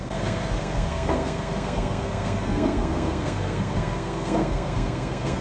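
Restaurant dining-room background noise: a steady low rumble with faint knocks about once a second.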